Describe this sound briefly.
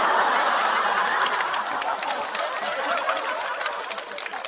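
Studio audience laughing hard, with clapping mixed in, starting loud right after a punchline and slowly dying down.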